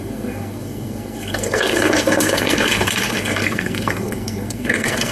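Lemon juice and sugar syrup poured from a stainless steel bowl into a fine-mesh strainer, splashing into the bowl beneath. The pouring starts about one and a half seconds in and tails off, with a second short splash near the end.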